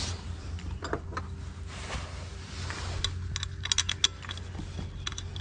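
Small metal clinks and clicks as a valve cover and its bolts are handled and fitted on a V-twin mower engine, a few sharp ones clustered past the middle and one more near the end, over a low steady background hum.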